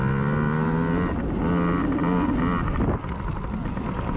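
Small dirt-bike engines revving, the pitch climbing and then rising and falling as throttle is opened and eased off, with a brief dip in loudness about three seconds in.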